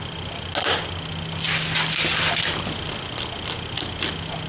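Small clicks and taps of a precision screwdriver and fingers working tiny screws out of a smartphone's back, the loudest a sharp click about a second in, with a short stretch of rustling handling about two seconds in.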